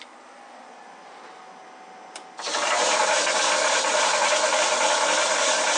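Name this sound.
lathe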